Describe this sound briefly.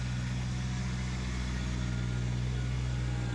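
Kubota BX1850 compact tractor's three-cylinder diesel engine running steadily.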